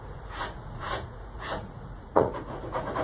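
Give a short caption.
A homemade rabbet/cheek plane with a chisel for a blade, shaving the inside cheek of a half-lap joint in wood: a few knocks.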